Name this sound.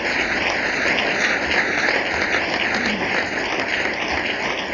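audience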